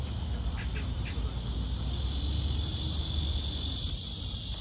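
Steady high-pitched drone of insects, louder from about four seconds in, over a low rumble. A few short chirps sound about a second in.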